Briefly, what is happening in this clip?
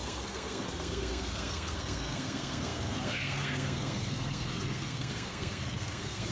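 Water running steadily from a kitchen tap.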